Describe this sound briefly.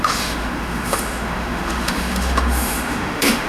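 A small spoon clicking and scraping against a tub of crème fraîche held over a steel pot, in scattered single taps.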